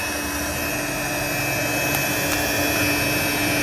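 Steady machine hum with an airy hiss, even throughout, with a couple of faint ticks.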